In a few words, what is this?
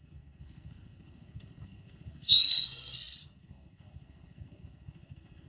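whistle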